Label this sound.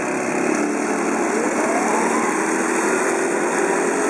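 model engine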